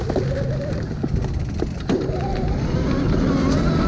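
Luna X2 electric mountain bike's motor whining under power, its pitch rising steadily through the second half as the bike speeds up, over a low rumble of tyres on dirt with a few sharp clicks and knocks from the trail.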